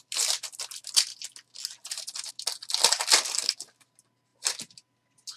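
Foil trading-card pack wrapper being torn open and crinkled by hand, in irregular crackles with the longest flurry a little past the middle.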